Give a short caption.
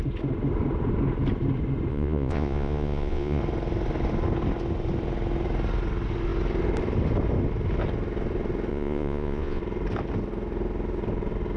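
An engine on a fishing boat running steadily, a constant drone with a hum in it, with occasional short knocks.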